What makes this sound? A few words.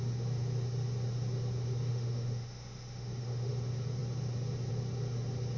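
background hum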